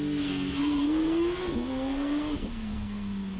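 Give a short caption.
Porsche 992 GT3's 4.0-litre flat-six running through an Fi Exhaust aftermarket exhaust, heard from inside the cabin while driving.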